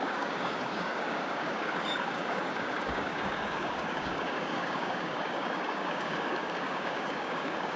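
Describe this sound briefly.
Shallow mountain stream running over rocks.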